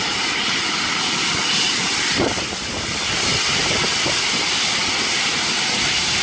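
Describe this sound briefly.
Steam locomotive 3526, a NSW C36 class 4-6-0, drawing slowly into the platform, its steam hiss and running noise growing steadily louder as it comes closer, with scattered knocks along the way.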